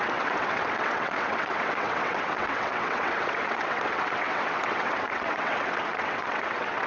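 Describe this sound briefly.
A large concert audience applauding steadily.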